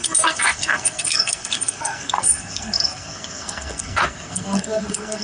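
A dog making faint small sounds, with light clinks from its chain leash and one sharp click about four seconds in.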